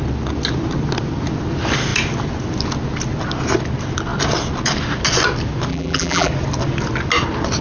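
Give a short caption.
People chewing food close to the microphone.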